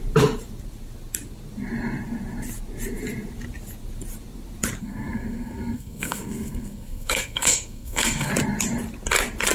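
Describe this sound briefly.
A Rubik's Cube's plastic layers being twisted by hand, clicking and clacking as they turn.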